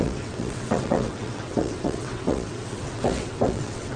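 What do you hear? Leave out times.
Dry-erase marker writing on a whiteboard: a quick, irregular run of short strokes and taps as the words are written out.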